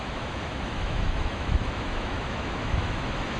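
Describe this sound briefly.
Steady rushing noise with an uneven low rumble that gusts and fades: wind buffeting the microphone.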